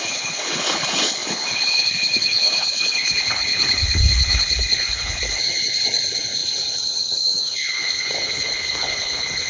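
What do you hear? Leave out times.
A steady chorus of insects chirring in several high tones, over faint rustling of leaves and stalks.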